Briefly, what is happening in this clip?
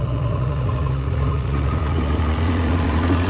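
Diesel engines of a JCB 3DX backhoe loader and a tractor running steadily at work.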